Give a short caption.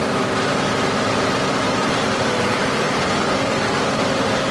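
CBC HS 90/21 hydraulic CNC press brake running: a steady hum and whine from its hydraulic pump and motor, with several fixed tones over a hiss.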